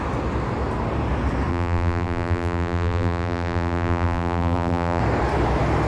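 Steady road traffic noise: a continuous low rumble of cars on a busy multi-lane road.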